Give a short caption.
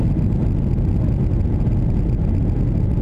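Steady low rumble and rush of an airliner's jet engines and airflow, heard from inside the passenger cabin during the descent to land.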